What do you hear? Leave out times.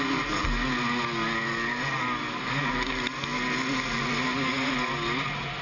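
Motocross bike's engine at race pace, heard on board, its pitch rising and falling as it revs up through the gears.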